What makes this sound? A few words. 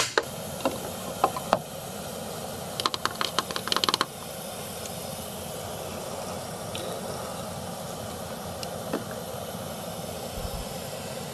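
toy cooktop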